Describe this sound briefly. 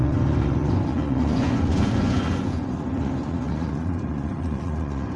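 Bus diesel engine heard from inside the saloon.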